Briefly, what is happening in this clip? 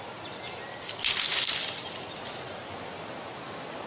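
Birds calling over a faint steady hiss.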